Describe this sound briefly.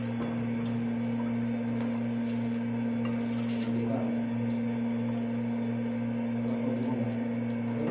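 Water pouring from an inlet pipe and splashing into a concrete water tank, with a steady electric hum underneath.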